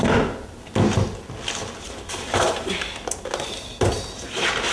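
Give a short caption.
Papers and spiral-bound notebooks being picked up, shuffled and set down on a wooden floor: paper rustling with a run of soft knocks and thuds.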